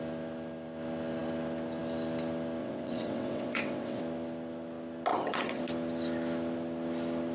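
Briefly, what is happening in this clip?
Hobby servo motors of a small desktop robotic arm whirring in short high-pitched bursts as the arm moves, over a steady electrical hum.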